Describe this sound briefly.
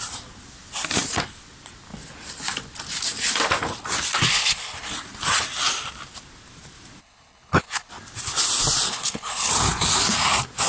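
A sheet of A5 copy paper rustling and crinkling as hands handle it and press it flat against a table.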